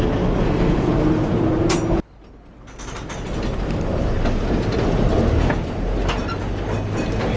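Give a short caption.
Historic tram running along its track, with steady running noise and irregular clicks and knocks from the wheels and car body.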